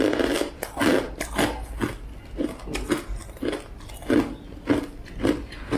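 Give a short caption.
Crushed ice being bitten and chewed up close: a dense run of sharp crunches.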